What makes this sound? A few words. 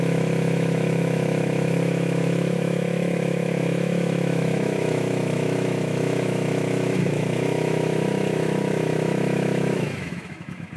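motorcycle engine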